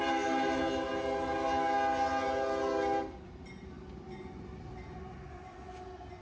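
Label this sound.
train horn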